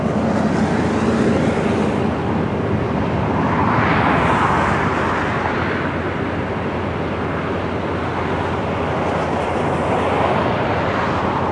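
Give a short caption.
Lockheed C-130 Hercules turboprop transport landing and rolling out, its four propeller engines giving a steady distant rumble that swells and eases several times.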